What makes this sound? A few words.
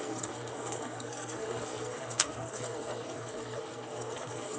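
mechanical hum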